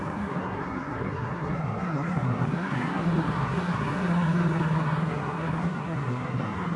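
A steady low motor hum with a noisy rush over it, growing a little louder about halfway through and easing off near the end.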